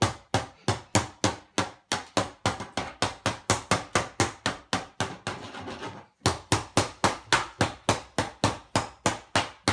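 Child's toy hammer banging on a wooden tabletop in a rapid, steady run of knocks, about four a second, with a brief scraping pause about five and a half seconds in.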